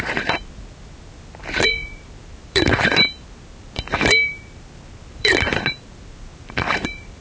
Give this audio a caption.
A metal screw cap lid being taken off and put back onto a glass bottle.